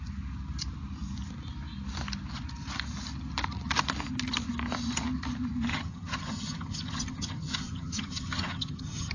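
Irregular small clicks and crunches of a wooden stick prodding roasted snails out of ash, the shells tapping against the stick and each other. The clicks come thickest through the middle and thin out near the end.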